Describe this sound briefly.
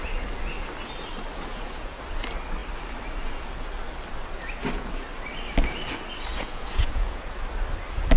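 Woodland ambience: faint, short high chirping calls scattered through, over a steady low rumble, with a few soft clicks and knocks.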